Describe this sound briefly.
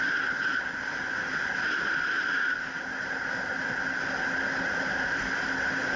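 Jet ski engine running at a steady cruising speed, a held drone over rushing water and wind noise.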